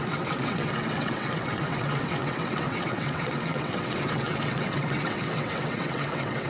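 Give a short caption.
Motorboat engine running steadily at low throttle, the boat moving slowly in gear just off plane.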